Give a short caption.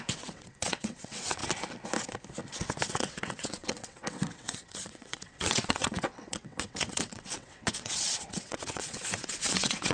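A sheet of paper being folded and creased by hand into origami: irregular crinkling and rustling, with a few brief lulls.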